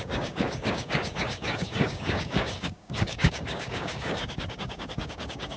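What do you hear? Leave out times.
A green coloured pencil scratching on drawing paper on an easel in quick back-and-forth strokes.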